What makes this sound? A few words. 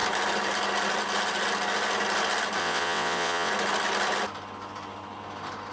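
drill press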